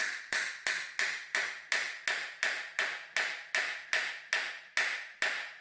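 Hammer tapping a heated timing gear onto the crankshaft of a 1956 Ariel Square Four engine, driving it onto a straight-shaft interference fit. Light, even taps with a short metallic ring, about three a second, stopping just before the end.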